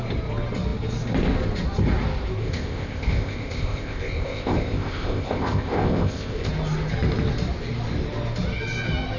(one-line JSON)
{"date": "2011-09-10 16:38:00", "description": "entree bowlingcentrum\nentree bowling centre", "latitude": "52.16", "longitude": "4.45", "altitude": "1", "timezone": "Europe/Amsterdam"}